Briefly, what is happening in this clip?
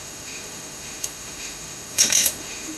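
Metal hand tools clinking against the clutch parts of a Honda CM125T motorcycle engine.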